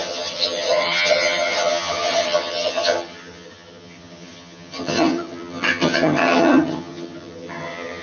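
Water poured into an aluminium pressure cooker for about three seconds, then, after a short pause, a spoon stirring and clinking against the cooker's sides.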